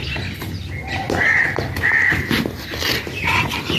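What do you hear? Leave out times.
Crows cawing, a few short calls spread through the scene.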